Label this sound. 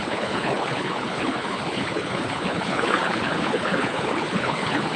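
river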